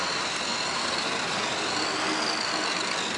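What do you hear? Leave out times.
Small electric motor of a 1:24-scale radio-controlled toy car whining, its pitch rising and falling as the car speeds up and slows, over a steady rushing noise.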